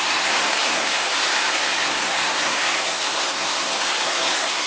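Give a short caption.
Wood chips pouring from an overhead chute into a chip truck's trailer, a dense, steady hiss of falling chips.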